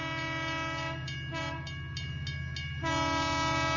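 Train horn sounding a steady chord over the low rumble and clatter of a moving train. The horn breaks off briefly a few times, then comes back louder about three seconds in.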